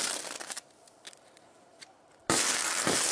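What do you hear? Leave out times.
High-current electric arc from a copper rod wired to four 12 V lead-acid batteries in series (48 V) shorting through a laptop's metal casing.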